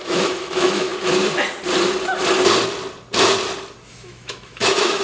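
Countertop blender running on chunks of chicken wings and snack food, churning them into a thick slurry. The jar's noise surges and eases about twice a second over a steady motor hum, drops away about three and a half seconds in, then surges again near the end.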